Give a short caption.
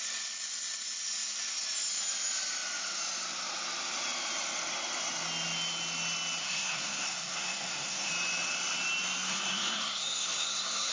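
Twin tail-mounted Rolls-Royce AE 3007 turbofans of an Embraer EMB-135BJ Legacy business jet whining steadily as it taxis away.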